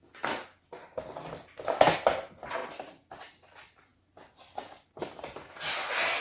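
A cardboard toy box being handled and opened: a run of short rustles and scrapes as the end flap is worked open, then a longer, louder scrape near the end as the inner tray slides out of the cardboard sleeve.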